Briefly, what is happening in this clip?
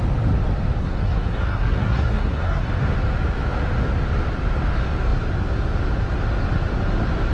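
Jeep Wrangler driving slowly along a street, heard from a camera on its front hood: a steady low engine and road rumble with a faint steady whine over it.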